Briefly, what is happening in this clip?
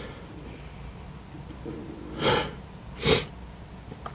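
A man sneezing and sniffing with ground black pepper dust in his nose.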